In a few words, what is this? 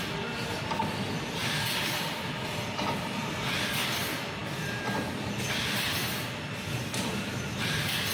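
welding machine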